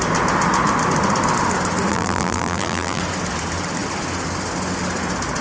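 Golf course sprinkler spraying water: a steady hiss with a rapid, even ticking. The spray swells louder for a second or so near the start as it sweeps past, over a low steady hum.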